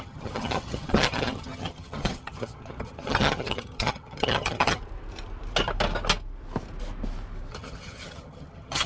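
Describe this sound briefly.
Plastic garbage bags rustling and loose trash clattering as bags are shifted around inside a dumpster, with irregular knocks and clinks throughout.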